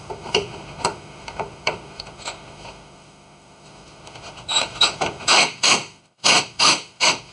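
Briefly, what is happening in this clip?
Ratchet on a quarter-inch wobble socket clicking in uneven strokes as a transmission pan bolt is backed out.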